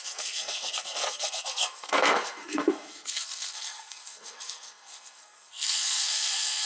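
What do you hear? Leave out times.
Hand wire brush scrubbing oil burner parts, in irregular scratchy strokes, with metal parts clinking and clanking in a tray.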